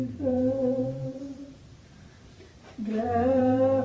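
Slow singing in long, held, hum-like notes. The voices trail off about one and a half seconds in and come back in about three seconds in.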